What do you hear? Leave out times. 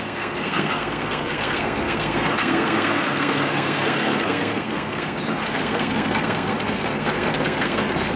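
Tractor-PTO-driven Wood-Maxx WM-8H wood chipper running and chewing up branches fed into it, with the tractor engine pulling under load: a loud, dense, steady mechanical racket.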